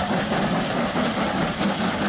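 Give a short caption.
Steam locomotive pulling away with a train of coaches.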